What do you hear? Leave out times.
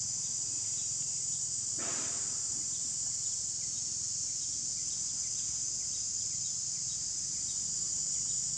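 Steady high-pitched drone of an insect chorus.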